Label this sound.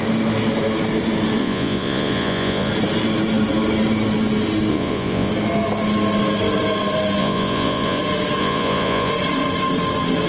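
train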